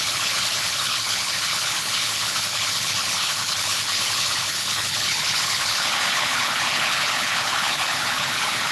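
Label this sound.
dragster engine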